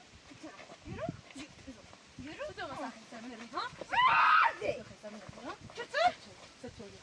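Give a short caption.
Women's raised voices in a quarrel, shouting and crying out in separate bursts.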